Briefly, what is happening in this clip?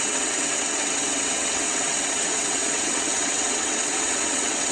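Hand-held electric drill running at a steady speed, boring an eighth-inch hole through an aluminium bar with a twist bit, with a high steady whine over the motor.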